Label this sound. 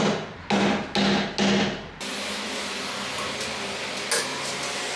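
hammer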